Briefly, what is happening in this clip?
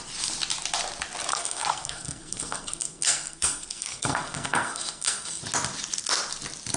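Hardened caramel cracking and snapping as caramelized hazelnut brittle is broken apart by hand, with the coated nuts clicking against each other.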